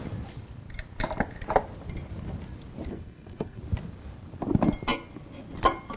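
Scattered light clinks and knocks as a Honda CRF450R carburetor is worked out of the motorcycle's frame, the carb and its fittings bumping against metal, in two small clusters.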